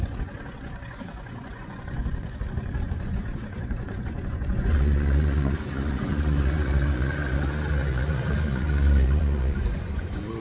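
1983 Evinrude 70 hp two-stroke outboard motor running under way, getting louder about halfway through as it's throttled up, then falling away near the end. The owner takes the fall-off for the motor starving for fuel when throttled up.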